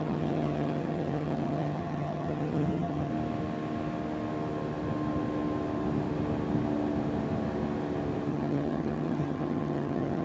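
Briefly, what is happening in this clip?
Federal Signal RSH-10 Thunderbeam outdoor warning siren sounding its steady alert tone, several pitches held together.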